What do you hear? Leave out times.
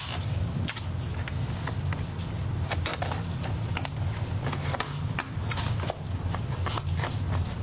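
Plastic bottom cover of an Acer Nitro 5 laptop being worked free by hand: a steady run of clicks and creaks as the snap clips along its edges release.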